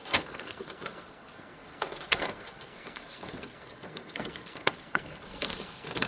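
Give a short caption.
Irregular knocks and clicks, a dozen or so spread unevenly.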